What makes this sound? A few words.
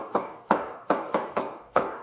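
hammer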